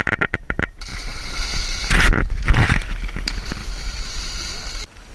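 A person leaping from a rock into a river: a loud, choppy rush of noise as they jump past close by, then a loud splash-like burst about one and a half seconds in, with a steady hiss of water that drops away suddenly near the end.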